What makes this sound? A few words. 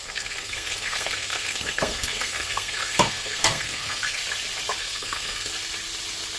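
frying fish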